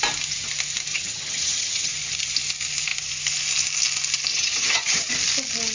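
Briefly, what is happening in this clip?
Diced onions sizzling steadily in hot oil in a stainless steel kadhai as they go in, stirred and scraped with a wooden spatula.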